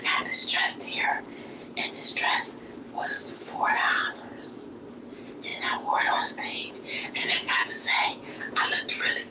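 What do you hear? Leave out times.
A woman whispering on and off, over a steady low hum.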